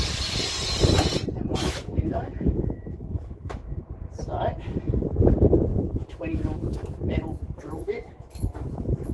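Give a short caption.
Makita cordless drill boring through a meter box door.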